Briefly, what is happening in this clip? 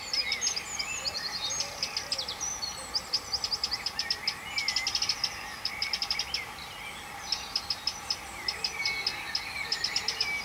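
Songbirds singing, with many short chirps and trills overlapping.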